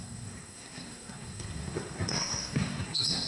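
Sneakers squeaking on a hardwood basketball court, with a few thuds of the ball, as players shuffle and pass. Quiet at first; the short high squeaks and thuds begin about halfway in.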